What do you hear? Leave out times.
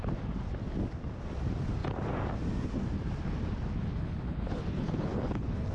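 Heavy wind rumble on a downhill skier's action-camera microphone, with skis scraping and hissing over firm, chopped snow; the scrape swells louder several times as the skier turns.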